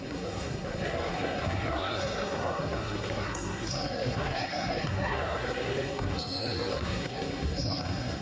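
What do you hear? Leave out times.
Basketball dribbled on a hardwood gym floor, with many short high squeaks of sneakers on the court and spectators and players calling out.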